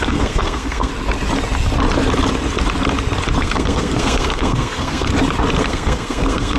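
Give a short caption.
Mountain bike rattling and clattering down a rocky, rooty trail, tyres and frame jolting over rocks in a steady stream of knocks, with wind rushing on the camera microphone. The brakes are held hard to the bar, their pads described as nearly gone.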